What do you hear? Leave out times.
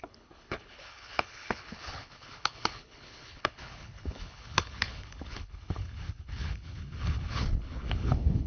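Close-up crinkling and crackling of plastic being handled.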